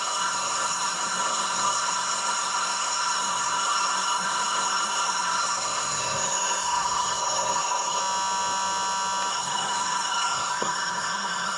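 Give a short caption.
Electric heat gun running steadily, its fan motor giving a constant whine over the rush of hot air as it heats the edge of a motorcycle headlight lens to soften the sealant.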